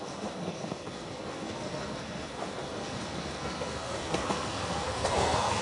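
JR Shikoku 2700 series diesel train approaching and passing close by, its engine rumble and wheel noise growing steadily louder. Wheels click over the rail joints near the end.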